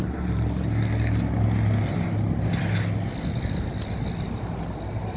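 An engine running with a steady low hum, swelling to its loudest about one and a half seconds in and then slowly fading.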